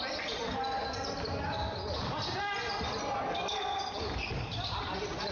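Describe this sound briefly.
Basketball game in a reverberant gym: a ball bouncing on the hardwood court amid a steady mix of voices from players and spectators calling out.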